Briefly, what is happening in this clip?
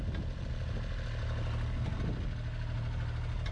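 JCB 8016 mini excavator's diesel engine running steadily while its hydraulics work the slew, boom and dipper, with a whine whose pitch shifts as the controls are moved and a few sharp knocks from the bucket linkage.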